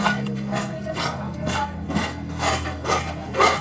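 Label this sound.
clinking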